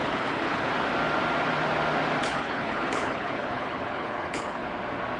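Arno Silence Force pedestal fan running, a steady rush of air over a faint motor hum, with four light clicks in the second half.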